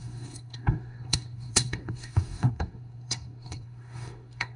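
Threaded spring collar on a Raceland coilover being turned with a spanner wrench to set spring preload: irregular light metallic clicks and taps, the loudest about two seconds in.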